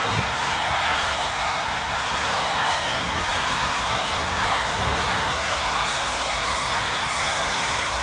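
Large jet airliner's engines running, a steady, loud rushing noise with no change in pitch.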